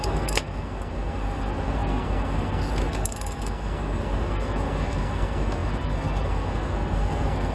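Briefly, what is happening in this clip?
Hand wrench and socket clinking against the alternator bracket and bolts of a CAT C15 diesel as the bolts are loosened.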